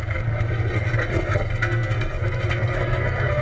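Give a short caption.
Peugeot 207 rally car at speed on a dirt road, heard from inside the cabin: the engine running hard with its revs rising and falling, over a heavy rumble from the tyres and body on the gravel, with an occasional sharp tick of stones.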